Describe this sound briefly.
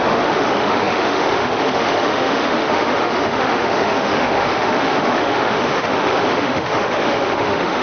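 Indian Railways passenger train running at speed, its wheels clattering over the rail joints, while another train passes on the next track.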